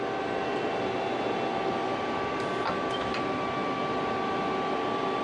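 Takamaz XW130 CNC lathe's gantry loader moving a part over to the turn device: a steady mechanical hum carrying a few steady whining tones, with light clicks about halfway through and again near the end.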